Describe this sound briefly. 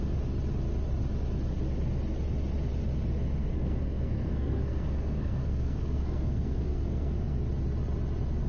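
Helicopter engine and rotor noise heard from inside the passenger cabin in flight: a loud, steady low drone with a thin whine above it.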